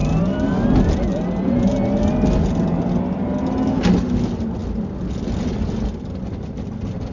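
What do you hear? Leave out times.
Porsche Taycan's electric drive whining under hard acceleration.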